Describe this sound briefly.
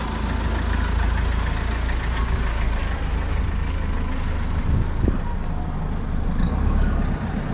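City street traffic, with a heavy road vehicle's engine running low and close.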